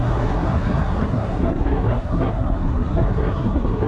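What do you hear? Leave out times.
Wind buffeting the microphone of a rider's camera during a fast bicycle descent: a steady, loud rush strongest in the low end.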